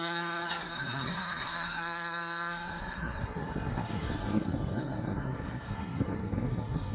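Small RC model airplane engine running steadily at high revs as the plane flies away, its whine slowly fading, with wind rumbling on the microphone from about half a second in. The sound drops off abruptly near the end.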